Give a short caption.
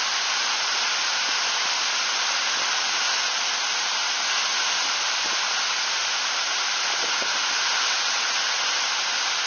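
Water gushing from the Hume Dam spillway gates and plunging into the river below: a loud, steady rush of falling water.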